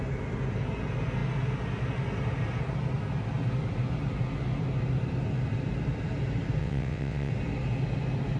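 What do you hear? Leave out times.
John Deere CP690 cotton picker running steadily under load while picking, heard from inside the cab: a constant engine and machinery hum.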